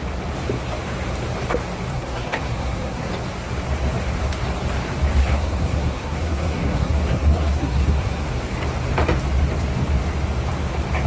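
Steady heavy rain falling on pavement and a house, a continuous hiss with a few sharp drops ticking close by. A low rumble sits underneath from about four seconds in.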